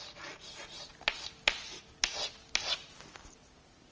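Chalk writing on a blackboard: a quick run of short scratchy strokes as letters and underlines are drawn, stopping about three seconds in.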